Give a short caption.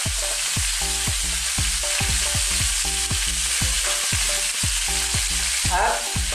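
Pork ribs sizzling in hot oil with garlic in a pan, a steady frying hiss. A low, irregular thudding runs underneath it.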